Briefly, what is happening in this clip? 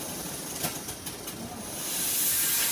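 Steady hiss of lab machinery.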